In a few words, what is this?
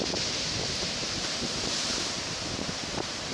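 ocean waves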